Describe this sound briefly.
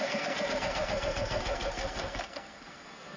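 Dirt bike engine running with a fast, even beat.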